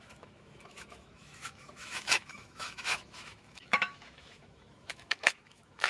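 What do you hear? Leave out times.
Cleaver striking a wooden chopping block while cutting fresh bamboo shoots, irregular sharp knocks, mixed with the rasping tear of the shoots' husks being peeled off by hand.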